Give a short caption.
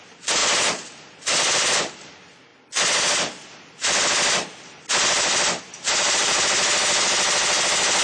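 PKM belt-fed machine gun in 7.62x54mmR firing automatic.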